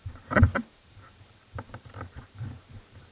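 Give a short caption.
Handling noise of an action camera in its housing as it is carried and moved about.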